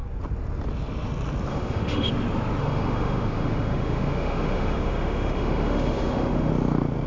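Yamaha XMAX 300 scooter's single-cylinder engine running as it is ridden along the road, under a steady rush of wind and road noise.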